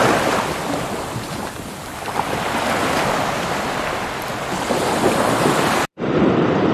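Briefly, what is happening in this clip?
Small waves washing up the shore.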